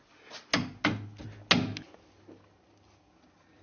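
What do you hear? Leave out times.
Hand socket ratchet clicking in quick runs of strokes as the wheel bolts of a car's road wheel are run in and tightened.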